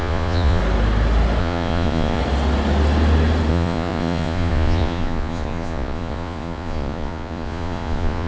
marseille, place labadie
pendant le tournage de vieilles canailles